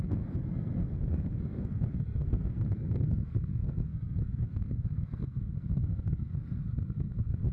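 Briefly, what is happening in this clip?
Wind buffeting the microphone of a camera on a motorcycle moving at road speed: a loud, steady low rumble, with the bike's running noise mixed in.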